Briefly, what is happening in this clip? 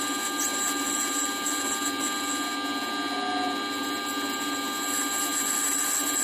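The 130-year-old Strube lathe running, its spinning chuck and drive giving a steady whine.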